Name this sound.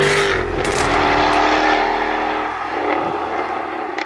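car engine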